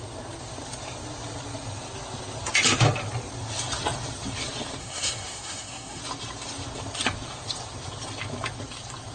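A pot of boiling water with a batch of wild chwinamul (aster) leaves blanching in it, stirred with a wooden spoon: a soft bubbling over a steady low hum, with small clicks and one louder knock about three seconds in.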